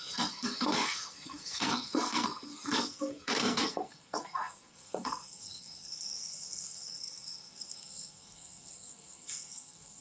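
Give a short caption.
Mutton pieces sizzling in hot oil in a kadhai (wok), a steady frying hiss.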